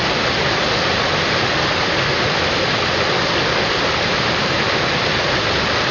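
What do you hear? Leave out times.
Small waterfall pouring over a stepped cascade into a rocky stream, the water rushing steadily.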